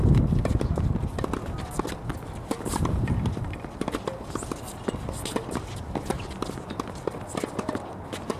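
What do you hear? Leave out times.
Sharp, irregular knocks of tennis balls bouncing and shoes on an outdoor hard tennis court, with indistinct voices.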